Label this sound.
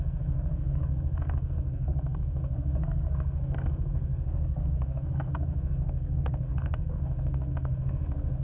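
outboard motor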